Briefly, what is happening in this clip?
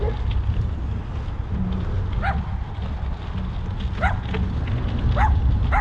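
Wind rumbling on the microphone and bicycle tyres crunching on a gravel trail while riding an e-bike.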